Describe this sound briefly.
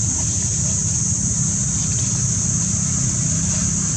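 Steady outdoor background noise: a low rumble with a constant high-pitched hiss, and no distinct event.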